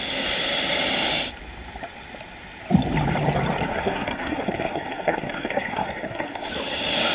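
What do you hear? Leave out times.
Scuba diver breathing through a regulator underwater.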